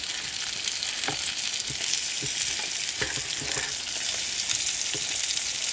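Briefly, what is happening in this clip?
Prawns and sliced onions frying in hot oil in an aluminium pot, with a steady sizzle, and a spatula scraping and clicking against the pot as they are stirred.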